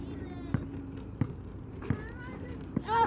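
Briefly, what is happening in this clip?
A basketball dribbled on asphalt.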